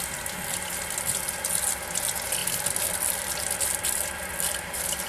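Kitchen faucet running into a stainless steel sink, water splashing over a small plastic mini-vacuum part held under the stream to rinse it. The steady rush of water cuts off near the end as the tap is shut.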